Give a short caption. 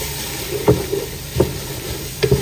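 Wooden spatula stirring and scraping thick Khmer curry (kari) mixture in a large aluminium pot, knocking against the pot a few times, over a steady sizzle of the mixture frying.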